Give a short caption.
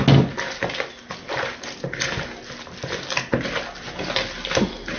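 Hands kneading soft yeast dough in a plastic bowl: irregular squelching and slapping.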